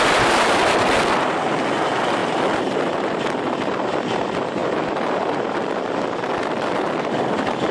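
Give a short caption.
Heavy wind buffeting the microphone of a camera moving at road speed, a dense steady rush.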